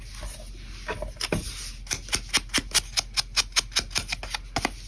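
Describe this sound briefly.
Scissors snipping paper.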